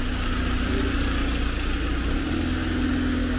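Street traffic: a motor vehicle's engine running close by with a steady hum that grows stronger after about two seconds, over a constant low rumble and hiss.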